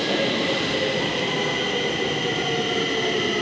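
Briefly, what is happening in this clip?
Stockholm Metro C20 train pulling into the station and braking to a stop: the electric drive's whine falls steadily in pitch as it slows, over a steady high squeal, and fades as the train halts.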